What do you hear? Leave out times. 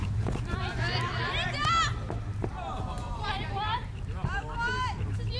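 High-pitched voices shouting and calling across a soccer field, too distant for words to be made out, over a steady low rumble, with a few sharp knocks in between.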